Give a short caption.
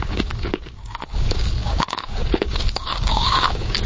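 Dry loess clay being bitten and chewed right at a lavalier microphone: a continuous run of crunching and crackling as the hard clay breaks and grinds between the teeth, with handling rumble from the microphone.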